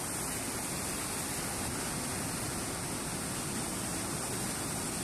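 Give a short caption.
Sea surf breaking and washing over a rocky shore: a steady rush of white water with no distinct breaks between waves.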